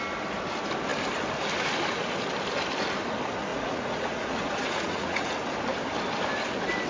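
Steady rushing wash of water along the hull of a moving river tour boat, an electric bumboat, with no engine note.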